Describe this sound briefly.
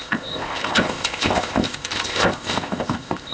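Irregular footsteps and small knocks on gritty, straw-strewn ground.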